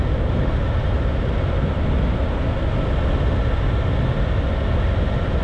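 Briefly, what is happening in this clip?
Motorcycle cruising at a steady speed: its engine runs evenly under a constant rush of wind on the microphone.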